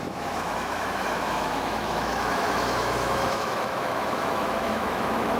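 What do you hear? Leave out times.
MCW Metrobus double-decker bus's diesel engine running as the bus moves along a street.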